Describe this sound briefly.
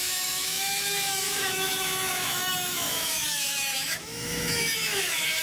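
Cordless Dremel rotary tool cutting through a plastic underbody gravel guard.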